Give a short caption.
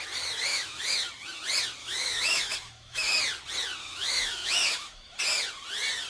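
LDARC flying soccer ball FPV drone hovering and manoeuvring: the quadcopter's motors and caged propellers give a high whine that keeps rising and falling in pitch as the throttle is worked.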